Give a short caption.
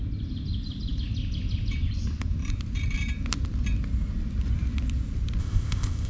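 Small birds chirping in woodland.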